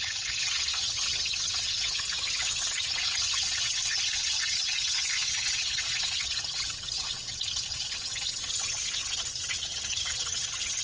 Via O. Caosi, Serra De Conti AN, Italia - Gutter water flowing, pigeons, still quarreling couple
Sony Dr 100
Serra De Conti AN, Italy, 26 May, ~16:00